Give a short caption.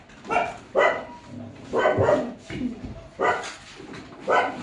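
A dog barking repeatedly.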